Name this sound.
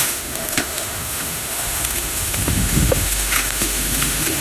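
salt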